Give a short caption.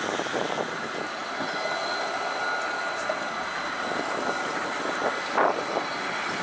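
NJ Transit Hudson-Bergen Light Rail tram running along street track, with a steady noise of running gear and a thin steady high whine. A few short knocks are heard.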